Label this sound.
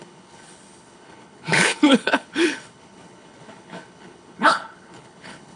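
dog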